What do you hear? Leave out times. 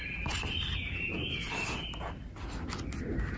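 Paper pages and card cover of a small stitch-bound Hahnemühle Sketch & Note notebook rustling softly as they are opened and turned by hand.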